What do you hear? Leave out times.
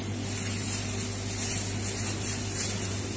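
Thin plastic bag rustling and crinkling in short bursts as gloved hands handle a bag of raw chicken pieces, over a steady low machine hum.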